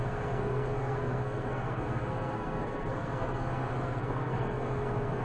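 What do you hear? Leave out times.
Kubota M7060 tractor's four-cylinder diesel engine running at a steady drone, heard from inside the cab as the tractor drives across the field.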